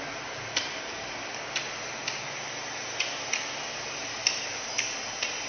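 A person chewing food with the mouth closed: faint sharp clicks and crunches at irregular intervals, roughly one or two a second, over a low steady hiss.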